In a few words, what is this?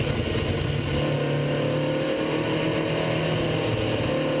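race car engine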